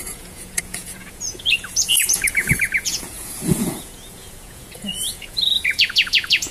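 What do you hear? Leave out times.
Songbirds chirping, with several rapid trills of quickly repeated notes. A few sharp knocks break in.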